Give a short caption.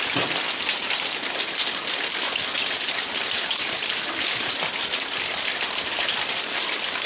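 Water dripping and trickling off an icefall: a faint, steady patter of drops, with scattered sharper ticks.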